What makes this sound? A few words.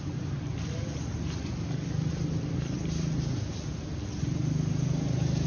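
engine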